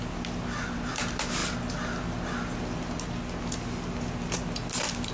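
Scattered clicks and taps of a smartphone being handled and fitted into a ring light's phone clamp, the loudest a quick pair about four and a half seconds in.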